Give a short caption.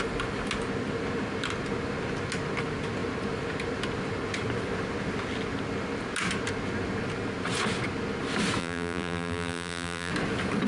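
Scattered light clicks and taps.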